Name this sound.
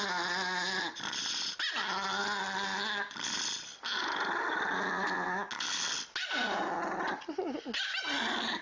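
dog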